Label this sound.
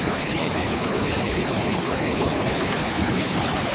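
river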